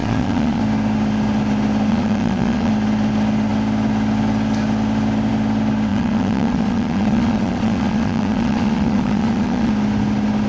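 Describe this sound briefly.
2002 Ford Ranger's 4.0 L SOHC V6 running at the tailpipe while it burns off a Sea Foam treatment.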